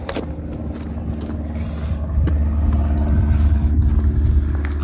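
A low engine-like hum swells and then fades across the middle, like a motor vehicle passing unseen. Near the end come three short bird calls about half a second apart.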